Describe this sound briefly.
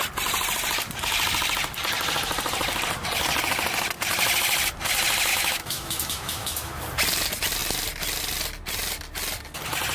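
Airsoft rifles firing long full-auto bursts: a fast, continuous mechanical rattle of rapid shots, with a few brief pauses between bursts.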